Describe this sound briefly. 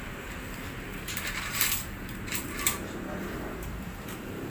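Luxilon Savage Blue polyester tennis string being pulled and woven through a racket's strings on a stringing machine: soft swishes of string handling with a few light clicks, over a steady low hum.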